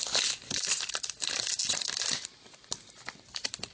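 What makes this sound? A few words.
card pack wrapper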